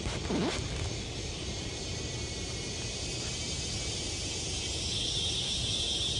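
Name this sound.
insects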